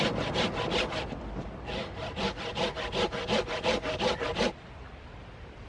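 Hand saw cutting through a small log of wood in quick back-and-forth strokes, with a short pause about a second in; the sawing stops after about five seconds.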